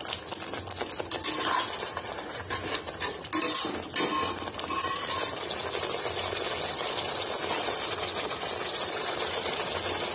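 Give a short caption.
Metal spatula stirring and scraping thick onion-tomato masala in a metal kadai, with repeated clinks against the pan, over a steady sizzle. The masala is being slow-fried with a little water until it thickens.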